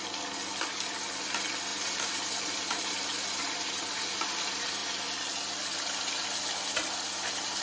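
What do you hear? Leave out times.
Chopped onions going into hot oil and cumin in a pressure cooker.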